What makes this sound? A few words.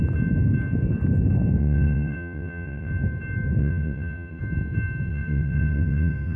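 crossing bell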